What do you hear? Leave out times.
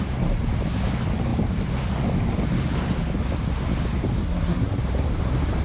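Heavy wind buffeting the microphone of a small boat under way at speed, over the steady run of its 30 hp outboard motor and the splash of the wake.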